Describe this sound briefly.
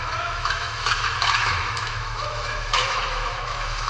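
Ice hockey being played: sharp clacks of sticks and puck and the scrape of skates on ice, four of the clacks standing out, over a steady low hum.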